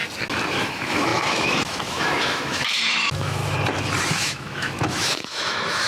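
Dogs making noise, mixed with the scraping of a broom being worked over a kennel floor.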